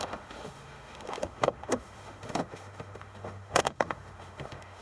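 Plastic rear quarter trim panel of a 2005–2014 Ford Mustang convertible being pried up off the body by hand, its retaining clips letting go in a series of sharp clicks, the loudest pair about three and a half seconds in.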